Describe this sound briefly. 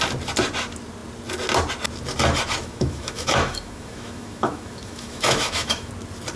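Chef's knife chopping on a plastic cutting board in quick, irregular knocks, dicing cherry tomatoes and other small pieces.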